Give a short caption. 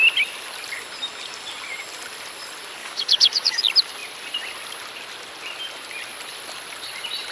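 Woodland birdsong over a steady background hiss: several birds chirping.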